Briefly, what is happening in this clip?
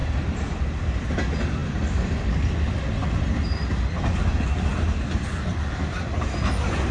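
Norfolk Southern freight train's cars rolling steadily past at close range: covered hoppers, boxcars, center-beam flatcars and a tank car, their wheels running over the rails with a continuous heavy rolling noise.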